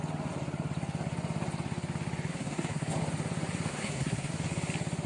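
A small boat's motor running steadily with a fast, even beat.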